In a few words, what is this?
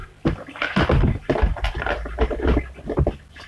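slime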